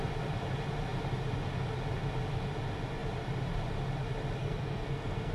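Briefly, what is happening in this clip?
Glider on its takeoff roll, heard from inside the cockpit: a loud, steady rumble of the wheel on the runway and rushing air, with a faint steady hum underneath.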